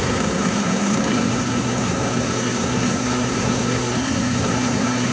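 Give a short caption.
Air-cooled diesel generator engine running steadily, warming up without load.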